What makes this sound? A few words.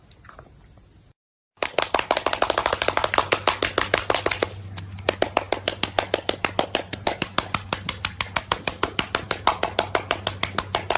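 clicks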